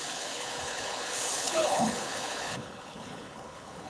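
Steady hiss of steam escaping from the 7F 2-8-0 steam locomotive No. 53808, with a short, louder squeal about two seconds in. The hiss cuts off abruptly a little before three seconds in, leaving a quieter low rumble.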